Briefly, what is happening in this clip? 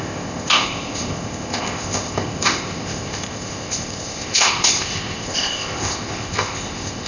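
DPP-160 flat-plate blister packing machine running.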